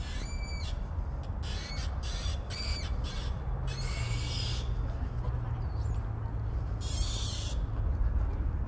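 A bird giving a series of short, harsh calls, about six in all, the longest about three and a half seconds in and the last near the end. Steady low wind rumble runs beneath them.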